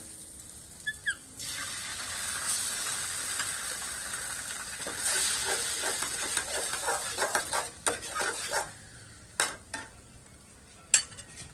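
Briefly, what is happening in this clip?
Beaten egg sizzling in hot oil in a steel wok on a portable gas stove, with metal spatula clinks and scrapes against the pan and bowl.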